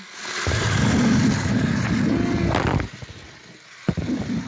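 A toy train rumbles loudly right against the microphone for about two seconds, then stops with a sharp clack, and another clack comes about a second later.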